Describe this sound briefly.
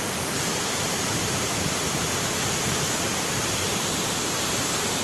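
Kempty Falls waterfall: water falling and splashing in a loud, steady rush.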